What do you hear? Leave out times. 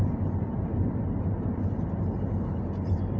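Engine and road noise of a car being driven, heard inside the cabin.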